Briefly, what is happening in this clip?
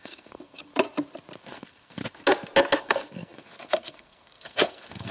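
Wooden marten trap box being wrenched off a tree trunk: a run of sharp wooden knocks, cracks and creaks as it is pried free.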